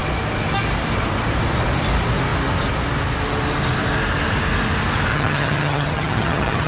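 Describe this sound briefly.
Busy city street ambience: steady traffic noise with motor vehicle engines running and passing.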